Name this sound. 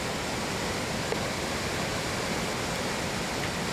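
ambient noise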